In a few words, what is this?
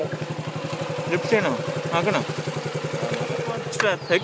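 motorcycle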